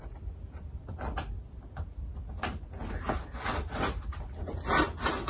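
Scissors cutting into a cardboard box: a run of short rasping snips and scrapes, sparse at first and busier and louder from about halfway.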